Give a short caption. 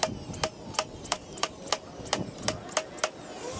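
DeWalt cordless nailer firing nails through a plywood top into its wooden frame.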